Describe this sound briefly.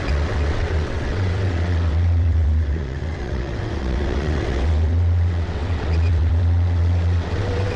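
Nissan Patrol 4WD's engine pulling up a steep dirt climb, its revs dipping and recovering several times.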